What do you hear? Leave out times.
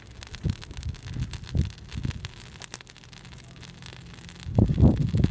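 Crackling and clicking of a small wood fire.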